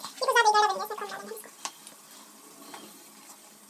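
A cat meows once, a single call of about a second that falls in pitch, just after a metal ladle clinks against a steel pan.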